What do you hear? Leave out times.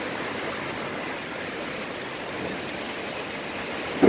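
Heavy rain falling steadily, with thunder.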